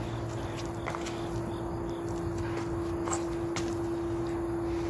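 Hands and sneakered feet landing on paving stones during burpees: a few short, sharp taps a second or two apart, over a steady hum.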